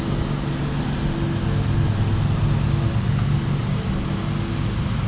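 Steady low machine hum with a few faint held tones above it, even in level throughout, and a faint click near the end.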